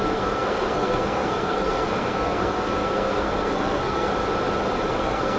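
Steady background hiss with a faint, constant high-pitched tone and a low hum underneath; nothing starts or stops.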